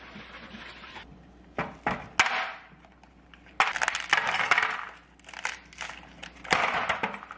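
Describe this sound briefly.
Round ice balls knocked out of a plastic ice-ball tray, clattering and clinking into a plastic tub in several rattles.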